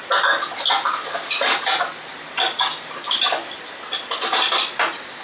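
Irregular sharp clicks and crackles, several half a second in uneven clusters, an unexplained noise on the audio that puzzles the speaker.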